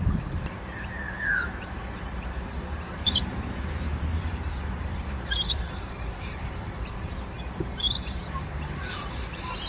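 Wild birds calling outdoors: a short falling call early on, then three sharp, high chirps spaced a couple of seconds apart, the first the loudest. A low steady rumble of wind and distant background lies under them.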